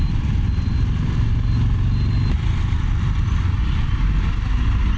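Motorcycle engine running as the bike rides slowly through traffic, heard from the rider's seat as a loud, steady low rumble.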